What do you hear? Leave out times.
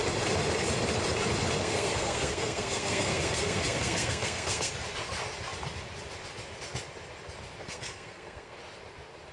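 Electric freight train of limestone hopper wagons hauled by a Chichibu Railway Deki 100 electric locomotive, passing close by. It builds as it approaches.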